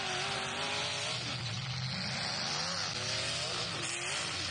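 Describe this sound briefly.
Several demolition derby cars' engines revving hard at once, their pitch rising and falling, with tyres spinning and skidding on the dirt.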